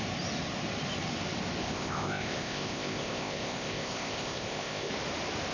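Steady rush of white-water rapids in the Niagara River, the arm flowing toward Bridal Veil Falls, pouring over a low rocky ledge.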